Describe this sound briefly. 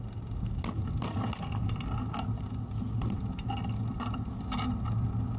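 Bicycle riding over wet pavement, heard from a handlebar-mounted camera.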